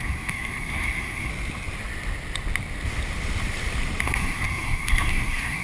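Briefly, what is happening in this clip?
Mountain bike rolling fast down a dirt singletrack: steady tyre and trail rumble with wind on the microphone, broken by sharp clacks and rattles from the bike over bumps.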